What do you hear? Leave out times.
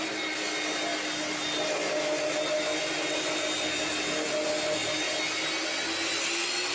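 Handheld electric power tool running at full speed with a steady high whine.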